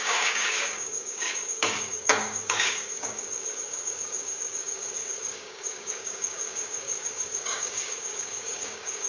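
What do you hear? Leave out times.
A cricket chirping in a steady, high, rapidly pulsing trill, broken by two short pauses.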